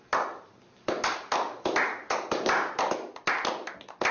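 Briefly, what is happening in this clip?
A small group of men clapping.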